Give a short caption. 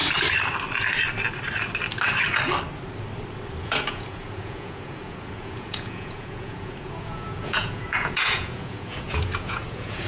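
A metal spoon scraping and clinking against a steel pot as food colour is stirred into semolina halwa.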